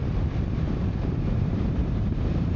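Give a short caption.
Motorcycle under way at a steady speed: a loud, even rumble of engine and wind on the camera microphone, with no change in level.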